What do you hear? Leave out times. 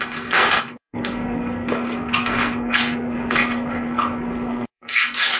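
Rice being washed by hand in a bowl of water.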